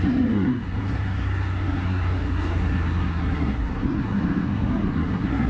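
Triumph Tiger 900's three-cylinder engine through a Scorpion aftermarket exhaust, running steadily as the bike rolls at low road speed and slows. The engine note shifts about three and a half seconds in.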